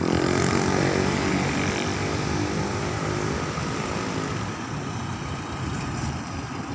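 Road traffic on a city street: a passing vehicle's engine drone that slowly fades away over a steady wash of traffic noise.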